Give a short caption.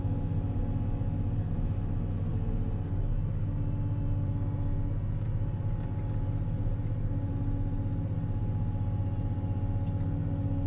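Volvo L60H wheel loader's diesel engine running under load.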